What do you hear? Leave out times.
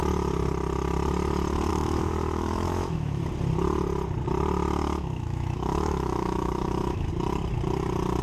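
Pit bike's small single-cylinder engine being ridden, the revs rising and falling with the throttle and briefly dropping off several times.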